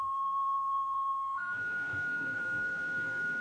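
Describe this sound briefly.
Steady single-pitch tone from a vacuum-tube shortwave receiver picking up the Tesla coil transmitter's signal.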